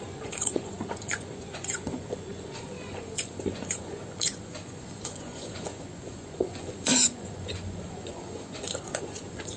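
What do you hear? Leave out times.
Close-miked chewing and biting of fried matar kachori dipped in green chutney: soft, irregular wet clicks and smacks of the mouth.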